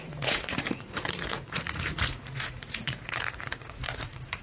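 Foil wrapper of a Pokémon trading-card booster pack crinkling and tearing in the hands as the pack is opened, an irregular run of small crackles.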